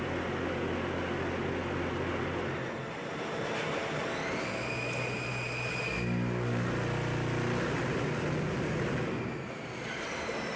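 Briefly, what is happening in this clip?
Poyatos Novabloc concrete block machine running through a production cycle. Loud continuous mechanical clatter.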